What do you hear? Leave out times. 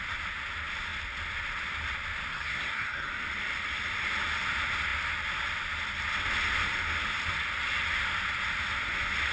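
Skis sliding and carving over packed snow with a steady hiss, over a low rumble of wind on the camera's microphone.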